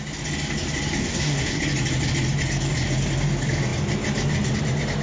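An engine running steadily at idle. It starts abruptly, builds over the first second and then holds level.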